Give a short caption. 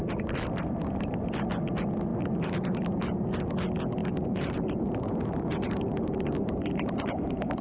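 Wind and road noise from a superbike at highway speed in heavy rain, with the engine's steady drone underneath. Irregular sharp ticks of raindrops striking the camera run through it.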